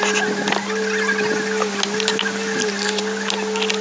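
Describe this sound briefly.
Light clicks and taps of metal bench-vise parts being handled and fitted together.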